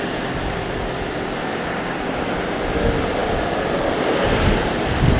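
Motorcycle riding in traffic: a steady rush of wind and road noise with the engine running underneath, growing louder from about halfway, with low wind buffeting on the microphone near the end.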